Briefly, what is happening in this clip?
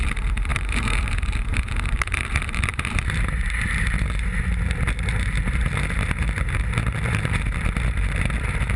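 Wind buffeting the microphone and a steady rushing hiss from a sail-powered iceboat running fast over ice.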